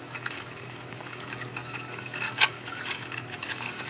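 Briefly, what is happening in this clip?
Scattered light clicks and taps of thin plywood panels being handled and pressed together at their finger joints.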